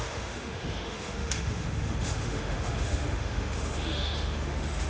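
Street traffic: a vehicle engine's steady low rumble, growing a little louder after the first second or two, with a sharp click about one and a half seconds in.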